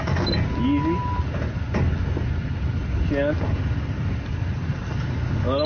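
Toyota Tacoma pickup's engine running at a low crawl over rocks, a low steady rumble, with brief faint voices.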